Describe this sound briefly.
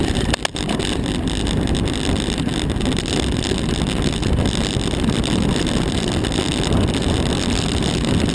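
Steady low rumble of wind buffeting an action camera's microphone as a mountain bike rolls along a dry dirt trail, with tyre noise and frequent knocks and rattles from bumps.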